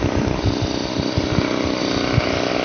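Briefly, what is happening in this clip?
The DLE 35cc single-cylinder two-stroke petrol engine of an RC Spitfire model, heard in flight.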